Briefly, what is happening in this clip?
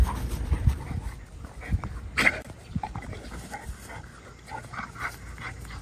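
Boerboel mastiffs sniffing and snuffling close by.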